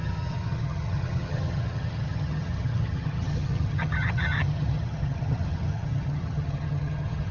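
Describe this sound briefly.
CSX diesel-electric freight locomotives running with a steady low engine rumble.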